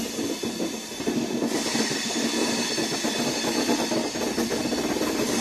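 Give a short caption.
Passenger train coaches running on the track, the rumble and rattle of wheels and bodywork heard through an open coach door.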